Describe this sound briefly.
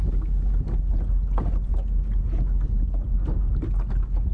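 Wind buffeting the microphone, with water slapping against a small boat's hull.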